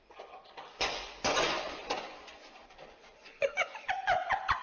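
Two loud bangs about half a second apart as a door is opened, then rapid, rhythmic laughter of about five 'ja's a second starting about three and a half seconds in.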